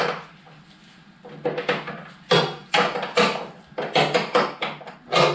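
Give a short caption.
Irregular clunks, knocks and rattles of a pannier frame being worked with a hand tool and a hard pannier case being lifted and hung on a motorcycle's mounting frame.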